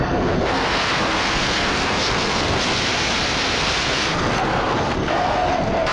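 Heavy wind rushing over the microphone as the front row of the Kingda Ka coaster train races along at launch speed. A brief held high tone cuts through near the start and again about four and a half seconds in.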